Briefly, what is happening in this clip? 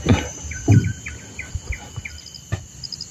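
Field ambience: a steady high insect drone.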